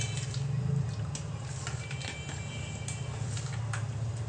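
A spoon stirring raw chicken pieces through a thick yogurt marinade in a plastic tub: soft wet squishing with scattered light clicks of the spoon against the plastic, over a low steady hum.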